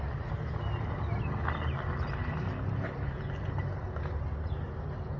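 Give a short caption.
Low, steady rumble on the phone's microphone outdoors.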